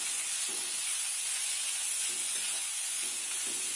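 Shredded cabbage, carrot and other vegetables sizzling in hot ghee in a pan while being stirred with a spatula: a steady frying hiss.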